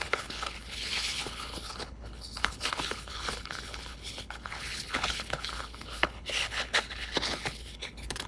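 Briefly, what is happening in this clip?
Close-miked paper and sticker handling for diary decorating: stickers peeled from their backing, sheets rustling, and light taps on paper.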